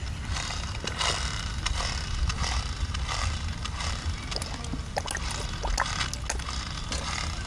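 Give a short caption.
Bottles and small metal bowls handled on a metal camp table.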